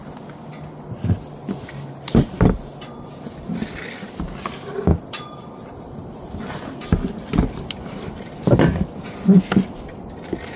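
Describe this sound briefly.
Hard plastic knocks, clicks and scrapes as a removed EVAP charcoal canister is handled and pried apart with a screwdriver on a plastic tote lid. The knocks come irregularly.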